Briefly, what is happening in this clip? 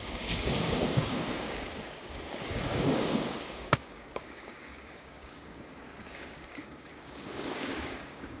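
Sea waves washing onto a pebble beach.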